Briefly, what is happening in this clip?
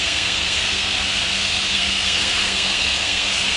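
Steady hum and hiss of machinery running in a workshop, unchanging throughout.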